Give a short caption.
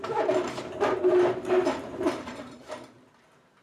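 Hand sanding of a finished wooden tabletop with fine sandpaper between coats of finish: quick back-and-forth scratchy strokes of paper on the dried finish.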